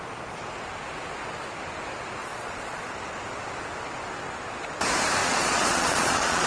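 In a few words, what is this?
stream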